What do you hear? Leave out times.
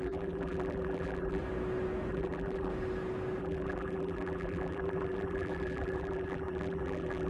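Airbus A380-800 jet engines during the landing rollout.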